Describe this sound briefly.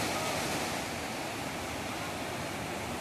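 A small fast-flowing mountain river rushing over boulders and rapids.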